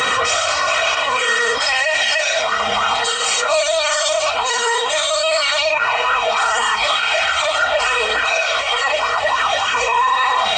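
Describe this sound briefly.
Several fire engine sirens sounding together as fire trucks drive past.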